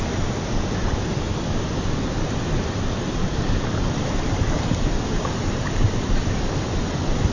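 Steady rush of river current, with wind buffeting the microphone.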